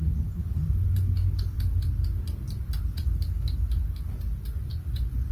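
A quick run of small, sharp clicks, about five a second, starting about half a second in and stopping about a second before the end, over a low steady hum.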